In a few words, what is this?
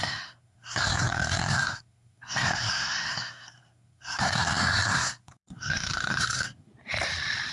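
snoring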